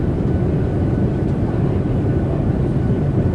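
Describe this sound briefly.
Airliner cabin noise: a steady, even rumble of engines and rushing air, heaviest in the low end, with a faint steady whine above it.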